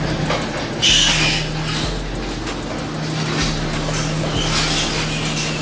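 Steady low machine hum, with short high-pitched piglet squeals about a second in and again around five seconds.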